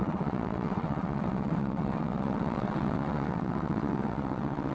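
Bajaj Dominar 400's single-cylinder engine running steadily at low revs, an even pulsing thrum, as the motorcycle rolls slowly up to a toll booth.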